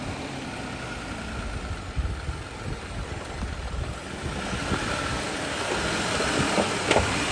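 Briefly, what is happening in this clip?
Jeep Gladiator Mojave pickup driving up a dirt-and-rock trail.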